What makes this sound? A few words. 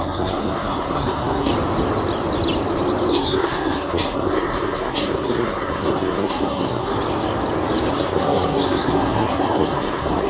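tram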